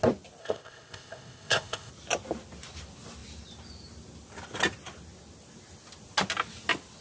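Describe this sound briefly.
Scattered clicks and knocks of cooking utensils: chopsticks tapping a wok and a wire grill rack being handled on a clay stove.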